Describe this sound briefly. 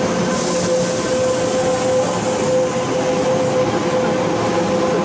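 Kintetsu limited express electric train alongside the platform, giving a steady loud hum with a held mid-pitched tone.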